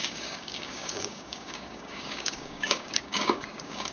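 Crunching bites and chewing of crispy-coated spicy fried chicken close to the microphone: a scattering of short, sharp crackles among quieter mouth sounds.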